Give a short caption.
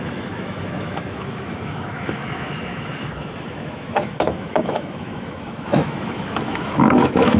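Outdoor hum of distant traffic, with scattered clicks and knocks from a tube of construction adhesive and a caulking gun being handled on a concrete ledge.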